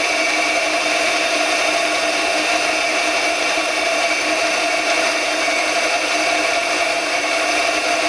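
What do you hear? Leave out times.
Benchtop metal lathe running steadily, its chuck spinning while a boring bar takes a light cut inside a metal adapter.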